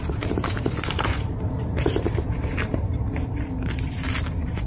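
Handmade notebook-paper envelope being pulled open and paper cutouts handled: paper rustling and crinkling with short crisp clicks.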